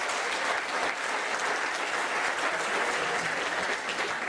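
Theatre audience applauding: steady, dense clapping from a full house.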